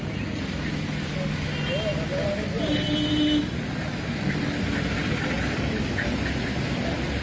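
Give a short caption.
Steady road traffic noise from passing vehicles.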